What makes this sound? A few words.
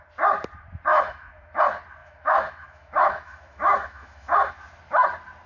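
dog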